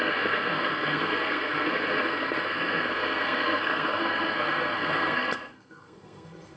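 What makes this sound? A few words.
CB radio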